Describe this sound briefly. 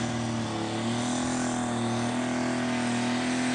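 Light super stock pulling tractor's turbocharged engine running hard under load as it pulls the sled.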